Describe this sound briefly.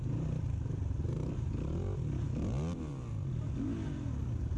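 Dirt bike engine running steadily while being ridden off-road.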